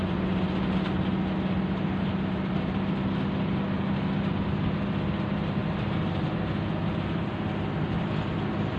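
Bus engine running steadily at speed, with road noise, heard from inside the bus's cab.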